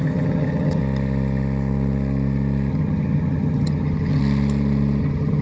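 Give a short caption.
Ride-on lawn mower's small engine driving along.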